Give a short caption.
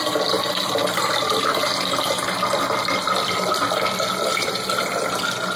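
Hydrogen peroxide pouring steadily through a plastic funnel into a two-litre plastic bottle, with a tone that rises slowly in pitch as the bottle fills.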